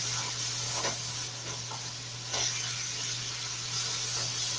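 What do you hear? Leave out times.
Food sizzling in a pan on a stovetop while a utensil stirs it, with a few short scrapes and knocks against the pan.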